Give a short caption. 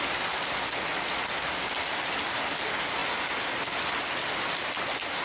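Heavy rain falling steadily, a dense even patter of individual drops on a hard surface.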